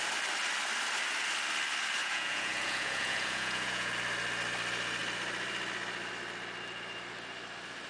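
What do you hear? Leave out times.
Land Rover Defender 90 engine running at low revs while the vehicle fords a shallow river, with water splashing around its wheels. It grows louder as it comes close.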